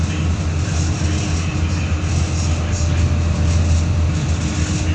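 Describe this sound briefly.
Volvo B7RLE bus in motion, heard from inside the cabin: its rear-mounted six-cylinder diesel engine runs with a steady low drone over road noise, its pitch rising and falling gently as the bus speeds up and slows.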